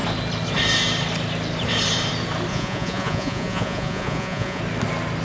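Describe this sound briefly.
Hoofbeats of a horse cantering on an arena's sand footing, with a few sharper knocks in the later part, over a steady low hum.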